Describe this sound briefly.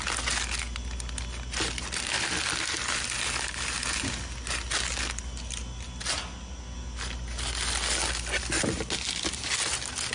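Plastic mesh and poly bags of seed potatoes and onion sets, with paper seed packets, crinkling as they are handled and shuffled in a cardboard box. A few sharp knocks stand out.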